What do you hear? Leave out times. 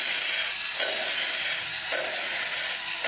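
Millennium toy robot walking.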